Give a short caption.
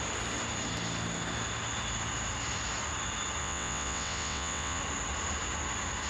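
Low, steady rumble of an approaching freight train led by a GE Dash 9 diesel locomotive, with a steady high-pitched whine above it.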